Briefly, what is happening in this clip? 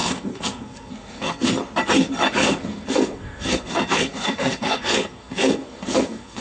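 A farrier's rasp being pushed in quick, rhythmic strokes across a horse's hoof wall, rasping away the flares on the sides. The strokes come in several runs with short pauses between them.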